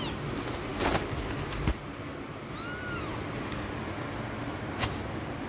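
A young kitten meowing: a short high falling meow at the very start and a rising-then-falling meow about two and a half seconds in. A few sharp knocks sound between them, the loudest about one and a half seconds in.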